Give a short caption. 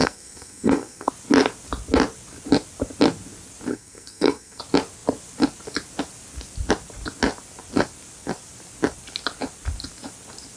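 Close-up crunching and chewing of dry chunks of edible clay.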